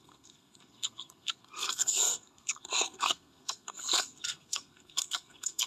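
A person eating cooked snails in their shells, sucking the meat out and chewing: an irregular run of short smacking clicks, with a few longer sucking slurps in the middle.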